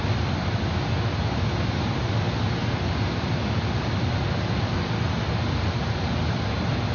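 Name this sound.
locomotive blower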